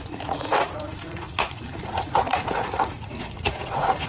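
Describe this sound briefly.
Hard plastic toy parts of a Play-Doh kitchen playset clicking and knocking as they are handled and pressed into place, with several sharp clacks.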